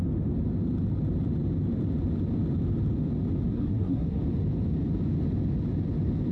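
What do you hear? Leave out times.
Steady low roar of a climbing Airbus A320-family airliner's jet engines and rushing air, heard inside the passenger cabin.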